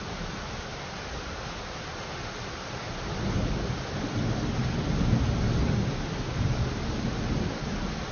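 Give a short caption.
Steady rain hiss.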